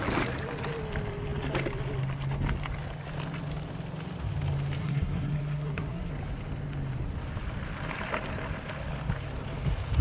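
Electric mountain bike ridden along a dirt and gravel trail: tyres rolling and crunching, with rattles over bumps and a sharper knock near the end, under a steady low hum.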